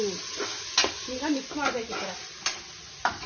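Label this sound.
frying pan stirring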